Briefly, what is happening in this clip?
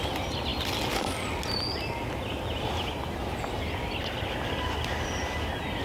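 Outdoor ambience: birds giving short high chirps now and then over a steady background hiss.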